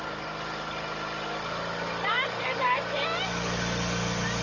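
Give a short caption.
Motorboat engine running steadily while towing, its pitch stepping up or down a few times, over the rush of water churning in the wake. Short calls and whoops from people's voices come through now and then.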